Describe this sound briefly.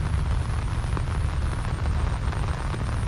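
Steady rain falling, a fine even patter with a constant low rumble underneath.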